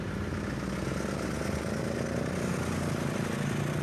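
Motorcycle engine running steadily while riding through street traffic, slowly getting a little louder.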